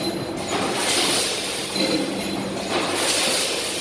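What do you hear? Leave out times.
Vertical form-fill-seal packing machine running with popcorn.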